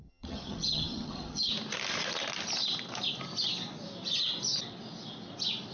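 Small birds chirping, short falling chirps repeating about every half second, with a brief rustling burst about one and a half seconds in.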